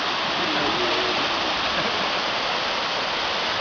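Whitewater rapids rushing through a rocky river gorge: a steady, unbroken rush of water, with a faint voice about a second in.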